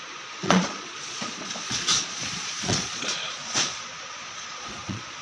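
Scattered knocks and clatters of household items being lifted out and set down while a cabinet is cleared, the loudest about half a second in and another near the end, over a steady hiss.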